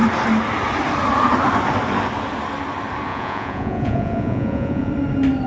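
Tram running on its rails with a steady rushing noise. About four seconds in, the electric traction motors whine in several tones that fall steadily in pitch as the tram slows.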